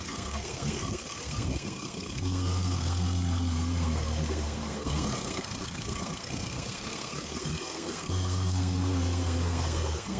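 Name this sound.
lawn mower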